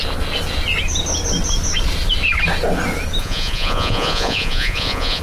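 Wild birds chirping and calling, with a run of about five short high notes about half a second in and a fast repeated chirping in the second half, over a steady low background noise.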